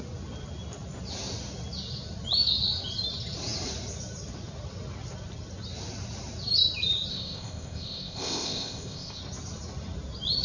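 A songbird singing short, high chirping phrases three times, about four seconds apart, over a steady low background rumble.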